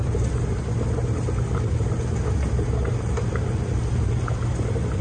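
Hogfish fillets frying in hot olive oil and a pot of pasta water boiling on the stovetop: a steady hiss over a low hum, with a few faint pops.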